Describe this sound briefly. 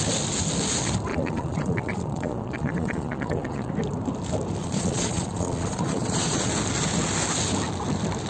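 Mallard ducks calling on the water.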